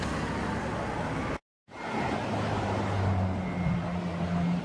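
Car engines and street traffic running, broken by a short dead gap about one and a half seconds in. After it, a V12 supercar engine idles with a steady low drone.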